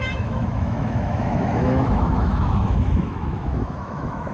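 A motor vehicle driving past. Its noise swells to a peak about two seconds in, then fades.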